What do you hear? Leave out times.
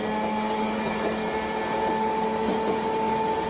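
Tosaden Kotsu tram running at a steady speed, heard inside the passenger car: the traction motors give a steady whine of several held tones over a constant running noise.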